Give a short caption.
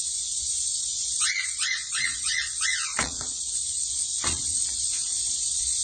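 Young macaques giving short high squeals, about ten.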